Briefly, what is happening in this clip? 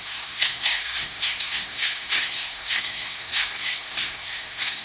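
Aerosol spray-paint can hissing as paint is sprayed onto a panel.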